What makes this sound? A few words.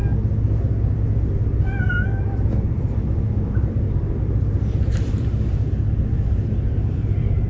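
cat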